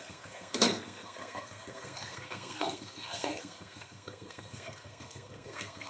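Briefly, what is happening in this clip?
Grated tomato masala simmering in a kadhai with a faint bubbling, and a few short scrapes and taps of a spatula stirring it.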